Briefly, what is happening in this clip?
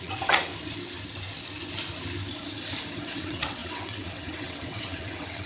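Spatula stirring and turning flattened rice with vegetables in a frying pan over a low flame: a steady soft frying hiss with a few sharp spatula scrapes against the pan.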